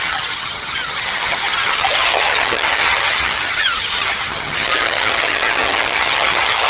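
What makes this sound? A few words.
ocean waves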